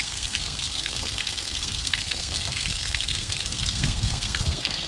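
A thin stream of water trickling over a granite ledge and spattering onto the rocks below: a steady splashing hiss over a low rumble.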